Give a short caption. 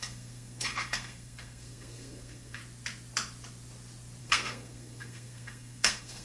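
Small screwdriver working tiny screws out of the side of a 2007 aluminum MacBook Pro's case: faint, irregular metal clicks and ticks, about a dozen, over a steady low hum.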